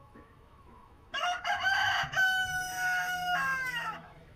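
Brahma rooster crowing once, starting about a second in: a few rough opening notes, then a long held note that slides down in pitch at the end.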